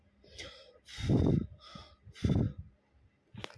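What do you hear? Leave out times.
Three short, loud breath-like puffs of air.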